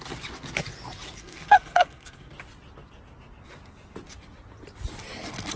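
Small dog giving two short, high yips about a quarter second apart, with light scattered clicks of its claws on a metal ladder as it climbs.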